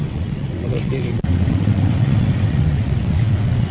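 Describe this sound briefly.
Steady low rumble of outdoor background noise, with faint voices in the background.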